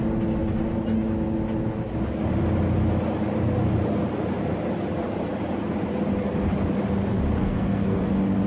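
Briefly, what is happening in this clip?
Coach bus cruising at highway speed, heard from inside the passenger cabin: a steady engine drone over a low road rumble.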